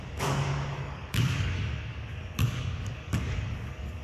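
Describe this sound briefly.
Basketball dribbled on a hardwood gym floor.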